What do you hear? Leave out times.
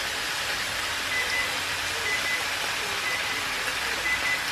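Chicken pieces and vegetables sizzling steadily in a hot frying pan.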